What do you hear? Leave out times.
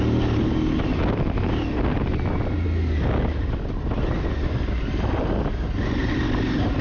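Aprilia adventure motorcycle's engine running under way on a dirt trail, its pitch rising and falling as the throttle opens and closes, with wind noise over the microphone.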